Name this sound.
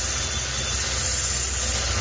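belt grinder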